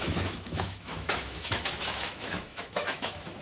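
Cardboard boxes of stone tile being dragged out of a stack and set down on a concrete floor: irregular scraping, rustling of cardboard and dull knocks.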